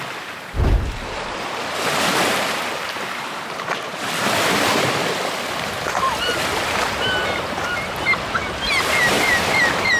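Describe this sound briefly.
Waves washing in and drawing back in slow swells.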